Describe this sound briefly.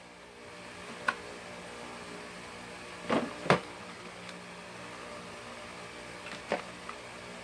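Scattered sharp clicks and knocks of handling, coming at irregular intervals, over a steady low hum.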